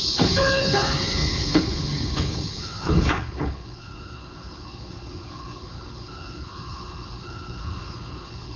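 Sotetsu 20000-series train's passenger doors closing: a short door chime sounds, then the sliding doors run shut and meet with a thump about three seconds in. The high hiss from outside drops away as they close.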